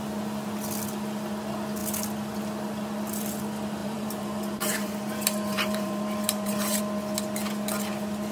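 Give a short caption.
A metal ladle scraping and clinking against the inside of a pressure cooker, with a soft wet squish as soaked rice is added and stirred into vegetable masala.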